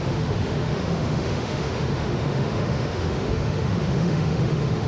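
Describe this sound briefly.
Hurricane Ida's eyewall wind and driving rain making a loud, steady roar, with the wind buffeting the microphone.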